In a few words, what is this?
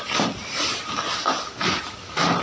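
footsteps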